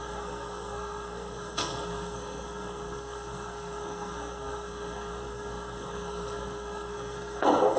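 A steady hum runs throughout. A faint click comes about one and a half seconds in, and near the end there is a sharp knock with a brief rattle as a stainless-steel oil dispenser is set down on the stone countertop.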